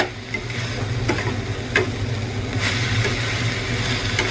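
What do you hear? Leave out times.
Buffalo meat and water spinach sizzling as they are stir-fried in a metal frying pan, with frequent taps and scrapes of chopsticks against the pan.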